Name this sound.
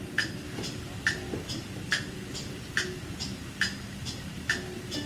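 ticking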